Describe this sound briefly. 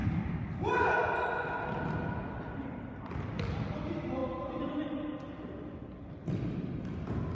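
Basketball bouncing on a gymnasium floor during play, irregular thuds as it is dribbled and passed, with brief shoe squeaks and players' voices ringing in the large hall.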